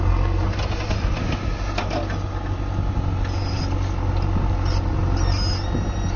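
Four-cylinder diesel engine of a JCB 3DX backhoe loader running steadily with a low drone under hydraulic load as the backhoe arm swings and its bucket digs into sand.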